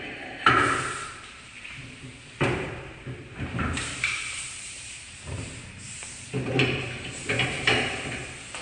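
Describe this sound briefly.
Metal clanks, knocks and scraping as a car wheel is fitted onto a wheel balancer's shaft and clamped tight with its wheel lock: a string of separate knocks, some with a short ring after them.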